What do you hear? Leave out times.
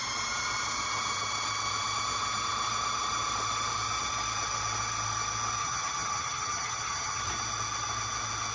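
Electric kitchen blender running, blending a thick avocado dressing.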